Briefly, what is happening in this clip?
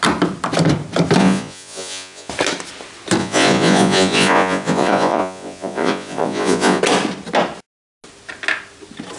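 Hard plastic parts of a Siemens tumble dryer's drain pump assembly and hoses being handled, with irregular clicking, knocking and scraping.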